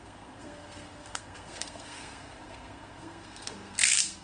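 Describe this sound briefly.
Utility knife scraping old cork filler off a leather shoe sole.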